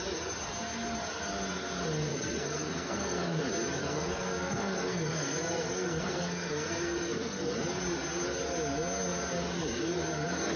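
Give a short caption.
Vacuum cleaner running steadily with a high motor whine. Its pitch rises and falls over and over as it is pushed back and forth.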